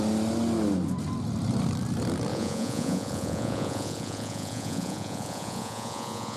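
Several demolition derby cars' engines revving up and down together as the cars push against one another in a pack, their pitches rising and falling over and across each other.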